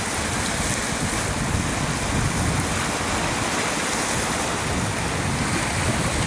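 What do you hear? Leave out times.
Sea surf washing in a steady rush, swelling and easing gently.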